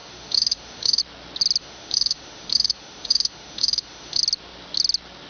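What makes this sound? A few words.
cricket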